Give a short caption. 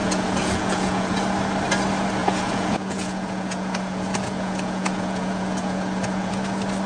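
A steady mechanical hum at one pitch, with a few faint light clicks and taps over it.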